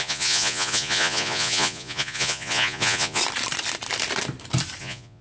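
Foil wrapper of a hockey card pack being torn open and crinkled in the hands: a dense run of crackling that stops a little after five seconds in.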